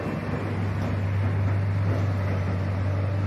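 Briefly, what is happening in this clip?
Track-laying machine and its train of rail and sleeper wagons moving along the viaduct.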